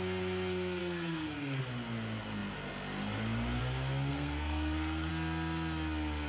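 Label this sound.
motorcycle engine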